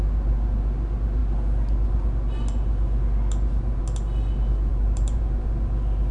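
Computer mouse clicking a handful of times, some clicks in quick pairs, over a faint steady low hum.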